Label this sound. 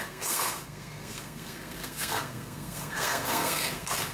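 person exercising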